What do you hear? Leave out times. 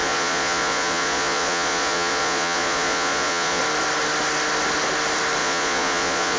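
Outboard motor running steadily at cruising speed, driving a small open boat, with the rush of water from the wake.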